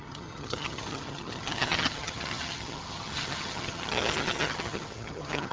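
Leaves and branches rustling and brushing against the camera as a person pushes through dense bushes, in several louder swells, over a steady low rumble.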